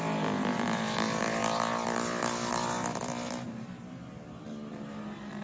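Motorcycle engine running hard with wind rushing over the microphone; about three and a half seconds in, the wind noise falls away and the engine gets quieter.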